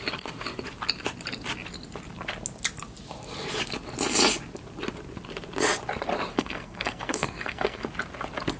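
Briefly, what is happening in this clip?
Close-miked chewing of salmon sushi: wet mouth clicks and lip smacks in quick runs.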